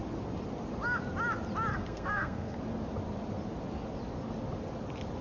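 A crow cawing four times in quick succession, a little over half a second in, over a steady background hiss.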